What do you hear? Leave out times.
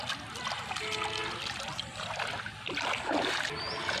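Bare feet wading and splashing through shallow, muddy water.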